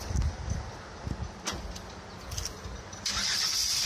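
A 2011 Chevrolet Camaro running at idle, heard as a low, uneven rumble from its customized wide-mouth exhaust.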